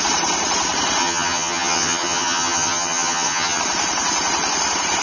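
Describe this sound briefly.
Single-cylinder stationary diesel engine of a portable sawmill running steadily, driving the circular saw blade.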